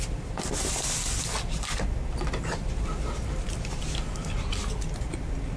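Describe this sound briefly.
Hands handling a trading card and clear plastic card holders.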